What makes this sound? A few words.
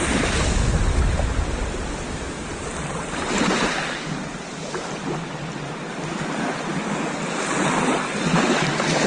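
waves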